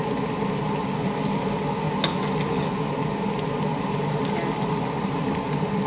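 Chicken and shrimp sizzling steadily in a hot wok as rice is piled in for fried rice, over a constant low hum.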